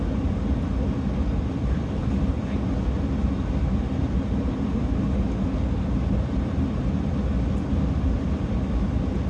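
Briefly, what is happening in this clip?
Steady low rumble inside a parked truck's cab, typical of the engine idling, continuous and unchanging.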